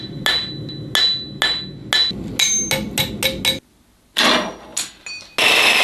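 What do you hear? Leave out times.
Blacksmith's hammer striking steel on an anvil: about a dozen ringing blows coming faster and faster. Before and after them come stretches of loud steady rushing noise from a power tool, broken by sudden cuts to silence.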